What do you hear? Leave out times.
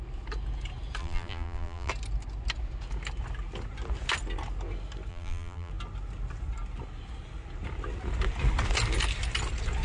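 Off-road vehicle jolting slowly over a rough dirt trail, heard from inside the cabin: a steady low rumble of engine and tyres with frequent clicking and rattling knocks.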